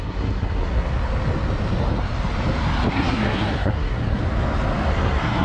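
Motorcycle riding at road speed: wind rushing over the microphone on top of a steady engine rumble. An oncoming truck passes close by near the end.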